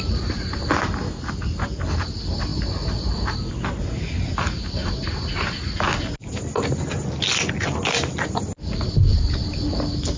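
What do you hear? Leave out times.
Close-miked mouth sounds of eating curry and rice by hand: chewing, lip smacks and fingers being sucked clean, with scattered sharp wet clicks. A faint high-pitched tone comes and goes in the background.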